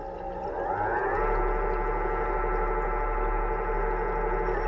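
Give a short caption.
Electric motor of a diver propulsion vehicle (underwater scooter) whining underwater over a low rumble.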